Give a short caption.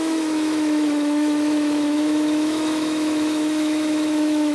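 Kimo 20V cordless hammer drill in hammer mode at top speed, boring a masonry bit into a cement brick.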